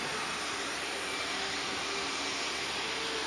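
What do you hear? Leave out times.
Steady rushing noise of city street traffic mixed with wind on a moving body-worn camera's microphone.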